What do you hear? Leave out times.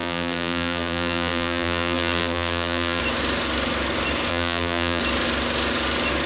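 Film projector running with old film playing through it.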